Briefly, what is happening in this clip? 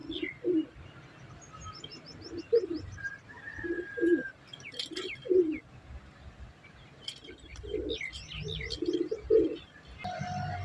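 Doves cooing over and over in short low phrases.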